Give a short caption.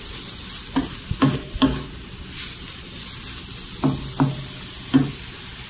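Julienned carrots and sliced garlic sizzling in a hot wok, steadily hissing, while a wooden spatula stirs them, knocking against the pan now and then.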